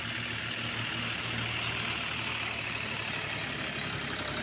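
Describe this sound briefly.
A vehicle engine running steadily.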